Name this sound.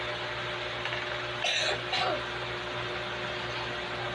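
cough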